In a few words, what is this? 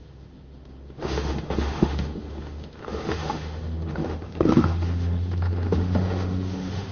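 rooster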